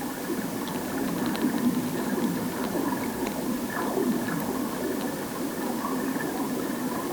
Pušyno g., Utena, Lithuania - Heartbeat of Nature LAKE ICE
Heartbeat of Nature LAKE ICE